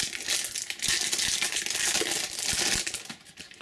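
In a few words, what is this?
card pack wrapper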